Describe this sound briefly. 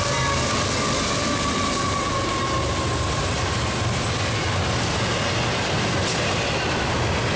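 The lead locomotive's Nathan K5HLL five-chime air horn blows the grade-crossing signal: long, long, short, long.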